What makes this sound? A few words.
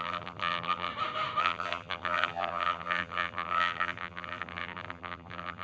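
chicken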